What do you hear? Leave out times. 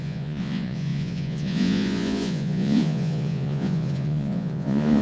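Side-by-side rally buggy engines running hard on a dirt stage, revs rising and falling through gear changes.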